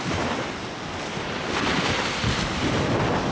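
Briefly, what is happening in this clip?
Ocean surf washing onto a sandy beach, mixed with wind buffeting the microphone.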